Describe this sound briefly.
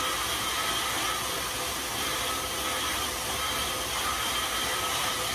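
Road bike tyres spinning on indoor cycling rollers, a steady even whir with faint constant tones, as the bike is pedalled hard.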